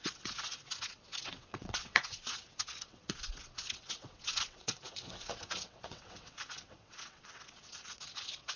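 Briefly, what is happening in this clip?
Rapid, irregular scratching and rustling of a cat teaser toy being swished and dragged over a fleece blanket and floor mats close by.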